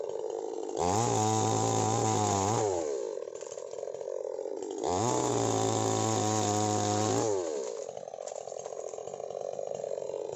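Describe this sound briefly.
Two-stroke chainsaw idling.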